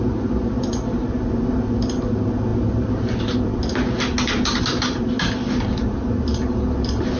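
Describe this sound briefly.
Typing on a computer keyboard in short runs of keystrokes, with pauses between them, over a steady low hum.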